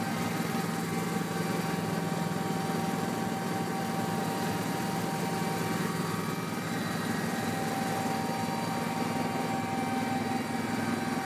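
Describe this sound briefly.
Sikorsky S-76C+ helicopter in flight, heard from inside the cockpit: the steady drone of its twin Turbomeca Arriel turboshaft engines and rotor drive.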